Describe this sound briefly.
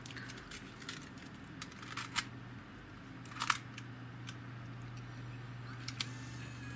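Plastic and metal clicks and snaps of a Sony DCR-PC100E mini DV camcorder being handled, its cassette compartment mechanism shut and its LCD screen flipped open.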